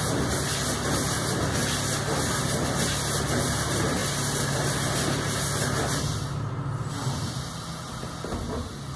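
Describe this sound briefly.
Iveco refuse truck running with its rear bin lifter working. A steady running noise with a hiss over it holds while the lifter tips a wheelie bin over the hopper.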